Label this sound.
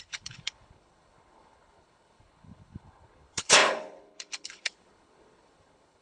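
air rifle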